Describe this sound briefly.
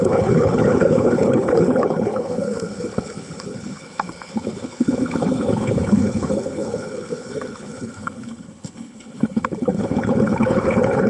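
A scuba diver breathing through a regulator underwater.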